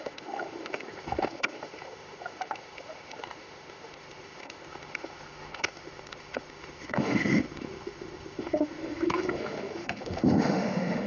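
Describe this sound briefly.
Underwater water noise picked up by a camera carried through a reef cavern: irregular gurgling and bubbling, with scattered faint clicks.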